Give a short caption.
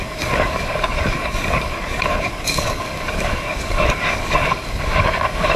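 Footsteps crunching and swishing through dry grass and brush at a walking pace, with irregular louder knocks.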